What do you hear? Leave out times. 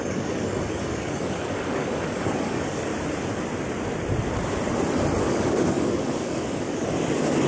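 Sea surf breaking and washing around the rocks of a rocky shore, with wind buffeting the microphone.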